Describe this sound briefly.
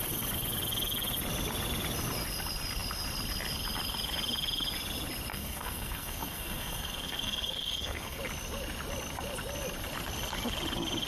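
Night insects chirping.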